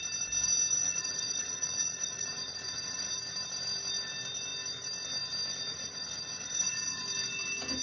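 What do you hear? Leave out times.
Red fire alarm bell ringing continuously after the system is set off from its test station.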